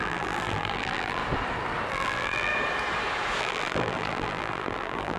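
Ice hockey skates scraping and gliding on rink ice under a steady rush of noise, with a couple of sharp knocks, about one and three and a half seconds in, from sticks or the puck.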